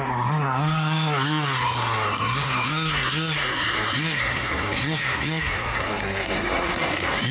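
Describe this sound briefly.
Two-stroke gas engine of a Rovan 1/5-scale RC truck revving up and down as it is driven.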